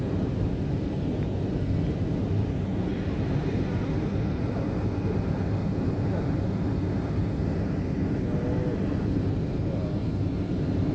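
Car driving steadily at speed on an asphalt highway: a constant low rumble of road and engine noise that stays even throughout.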